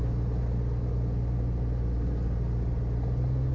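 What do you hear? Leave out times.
Rotax 582 two-stroke engine of an X-Air microlight running as the aircraft taxis on grass. It is heard from the open cockpit behind the propeller.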